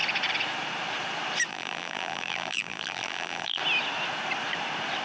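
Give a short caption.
Ospreys chirping at the nest while a chick is fed.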